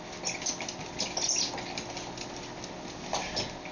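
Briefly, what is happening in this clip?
Irregular light clicks and taps as a miniature pinscher plays with a dangling cat toy: its claws skittering on a hardwood floor and the toy knocking against a door.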